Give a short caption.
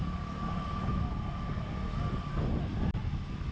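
Steady low rumble of vehicles on a road, with a thin steady high tone running through it.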